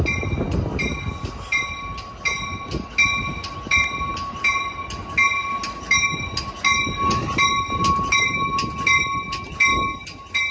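Train bell on Amtrak San Joaquin cab car 6961 ringing steadily, about three strikes a second, as the train pulls into the station. Beneath it a steady high squeal and a low rolling rumble from the train die away about nine and a half seconds in.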